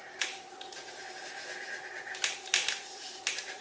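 Thick wax crayon rubbing on paper, a few faint scratchy strokes about half a second in and again in the last second and a half, over a low steady room hum.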